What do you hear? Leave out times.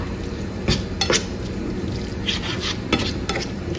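Black plastic slotted spatula stirring ground beef and diced tomatoes in a nonstick skillet: irregular light taps of the spatula against the pan, with a couple of short scraping swishes.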